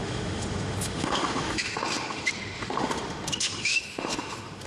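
Tennis ball struck back and forth by rackets in a hard-court rally, a series of sharp hits and bounces, with a short shoe squeak on the court about three and a half seconds in. Crowd noise swells briefly near the end as the point finishes.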